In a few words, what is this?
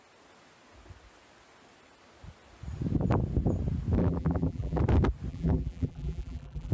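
wind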